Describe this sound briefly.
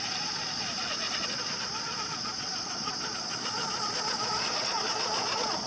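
Steady high-pitched chorus of insects from the surrounding forest.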